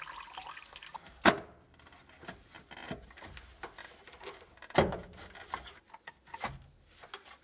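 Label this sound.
coolant draining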